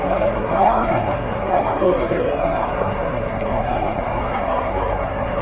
Auckland, New Zealand - Bungy Rocket Shoot
A couple of film school classmates on a ride that's beside the Sky City Tower in Auckland.